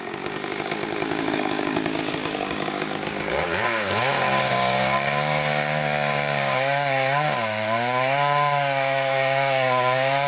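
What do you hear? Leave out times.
Petrol chainsaw cutting through a log, the engine at high speed with its pitch wavering as the chain bites into the wood.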